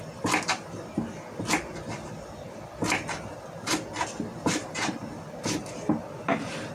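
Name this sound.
boiling pot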